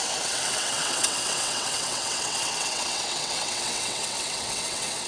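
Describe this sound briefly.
Denatured-alcohol burners burning under water-filled mess tins in Swedish army stoves: a steady hiss that grows louder through the first two-thirds, with scattered light ticks.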